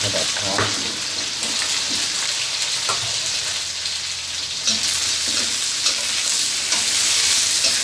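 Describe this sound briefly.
Ginger frying in hot oil in a stainless steel wok, with a metal spatula scraping and clattering against the pan.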